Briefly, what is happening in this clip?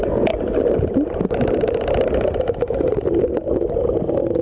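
Muffled underwater sound picked up by a submerged camera.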